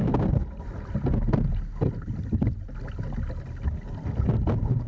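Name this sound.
rowing boat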